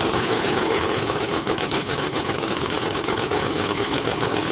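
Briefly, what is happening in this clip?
Supercharged nitro-burning V8 of a nostalgia funny car idling steadily and loudly through open zoomie headers, with a rapid, even firing beat and no revs.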